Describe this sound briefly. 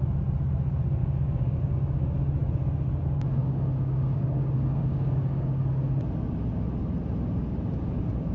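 Toyota Tundra pickup driving at highway speed, heard from inside the cab as a steady low drone of engine and road noise.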